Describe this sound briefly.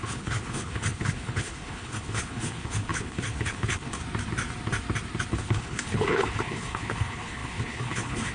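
Pencil writing on notebook paper: a steady run of short scratching strokes.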